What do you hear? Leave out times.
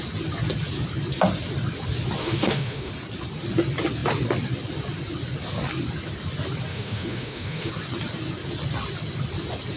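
Crickets chirping in a steady, fast-pulsing high trill.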